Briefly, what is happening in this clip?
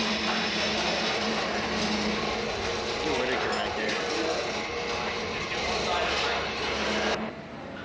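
A busy shop room full of overlapping, indistinct voices, with scattered knocks and clatter from work at the benches over a steady low hum.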